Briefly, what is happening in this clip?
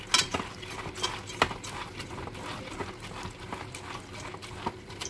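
Hand mixing soaked mung beans in a metal bowl: wet beans clicking and rustling against each other and the bowl in an irregular patter.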